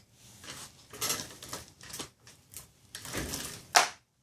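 Hand-tool handling on the engine's aluminium extension housing: a hex key working the housing's button-head cap screws, making a series of scrapes and clinks, with one sharp metallic click about three and a half seconds in.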